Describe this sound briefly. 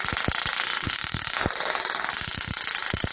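Handheld battery-powered mini Tesla coil firing, its spark discharge buzzing and crackling with a high steady whine. Three short bursts come first.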